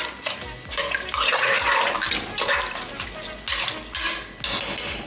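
A bare hand mixing raw mutton chops, sliced onions, tomatoes and spices with water in an aluminium pressure cooker: irregular wet squelching and sloshing, with scattered short clicks.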